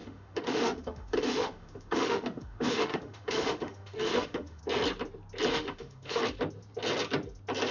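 Hand ratchet driving an 11 mm bolt into the cage nut of a door handle lever, its pawl rasping on each back-swing, about fifteen even strokes at roughly one and a half a second.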